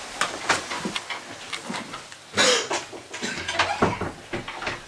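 Puppies stirring in a plastic dog basket: a scatter of small clicks and scrapes, with a short breathy noise about two and a half seconds in.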